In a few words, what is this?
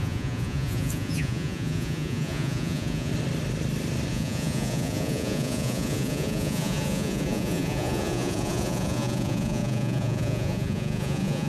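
engine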